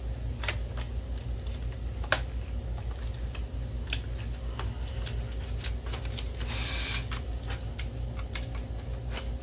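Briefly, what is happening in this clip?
Scattered clicks and light knocks of metal and plastic parts being handled as a projector's fan bracket is fitted back into its plastic housing.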